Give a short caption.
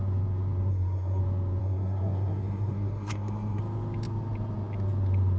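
Car interior while driving: engine and road noise as a steady low hum, with the engine's pitch drifting up and down as the speed changes.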